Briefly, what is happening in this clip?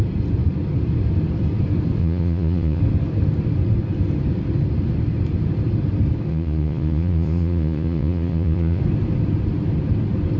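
Steady low rumble of an Airbus A320's jet engines and airflow heard inside the passenger cabin during the climb after takeoff, with a faint steady hum running through it.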